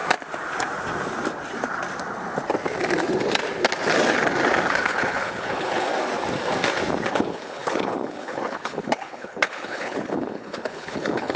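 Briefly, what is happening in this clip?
Skateboard wheels rolling over concrete, with the sharp pops and clacking landings of the board at intervals.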